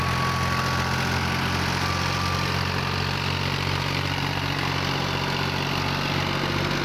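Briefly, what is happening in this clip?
New Holland Fiat 480 tractor's diesel engine running steadily, driving a wheat thresher through its PTO shaft, with a thin steady whine above the engine's beat.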